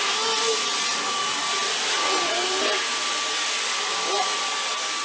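Dyson cordless stick vacuum running steadily, a constant suction rush with a thin high whine.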